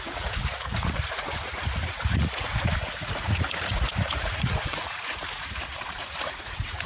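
Several dogs splashing and wading through shallow floodwater, with a few sharp splashes about halfway through. Wind gusts rumble on the microphone throughout.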